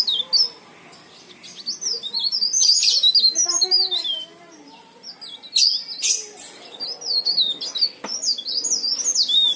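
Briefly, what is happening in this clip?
A cikrak daun, a small leaf warbler, singing in full voice.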